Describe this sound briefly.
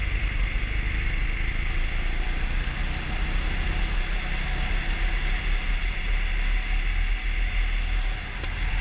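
Racing kart engine running hard close to an onboard camera, with the level dipping briefly a few times as the throttle eases for corners.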